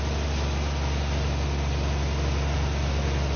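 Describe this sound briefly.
Large band sawmill running with a loud, steady low hum from its drive, unchanging throughout.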